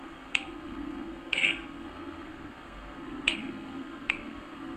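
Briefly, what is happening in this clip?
Kitchen knife cutting paneer into cubes on a plate, the blade tapping the plate in a dozen or so short sharp clicks at irregular intervals, over a steady low hum.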